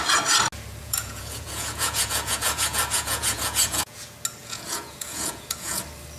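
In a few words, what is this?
angle grinder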